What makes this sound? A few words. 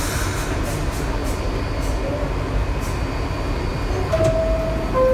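subway door chime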